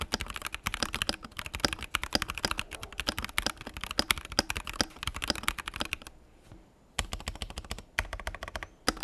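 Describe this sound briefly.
Fast, continuous typing on a stock Tecware Veil 80 mechanical keyboard with Keychron yellow linear switches in a top-mounted metal plate, plate foam and case foam, and dye-sub PBT keycaps.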